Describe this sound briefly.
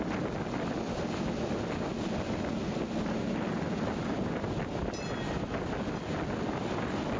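Steady wind rushing over the microphone from the window of a moving train, over the even rumble of the passenger carriages running along the track.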